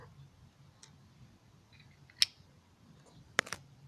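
Small metal watch cases clicking as they are handled and set down on a stone floor: one sharp click about halfway through and a quick double click near the end, over a faint low hum.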